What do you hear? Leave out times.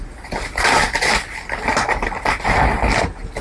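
Packaging torn open and handled by hand.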